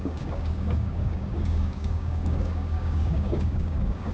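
Fishing boat's engine running steadily, a continuous low hum, with a few faint knocks.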